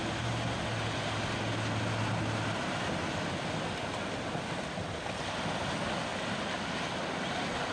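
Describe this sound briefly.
Small waves breaking and washing onto the shore, the surf swelling and easing in turn.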